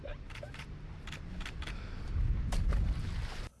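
Wind buffeting an outdoor microphone: a loud, uneven low rumble, strongest about two and a half to three seconds in, with faint voices under it. It cuts off abruptly just before the end.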